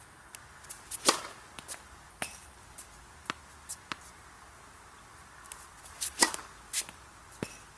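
Tennis serves: two sharp pops of the racket strings striking the ball, about a second in and again about six seconds in, with several fainter knocks around them.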